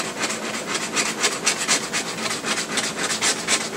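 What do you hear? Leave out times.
Scraping the coating off a 20X The Cash scratch-off lottery ticket.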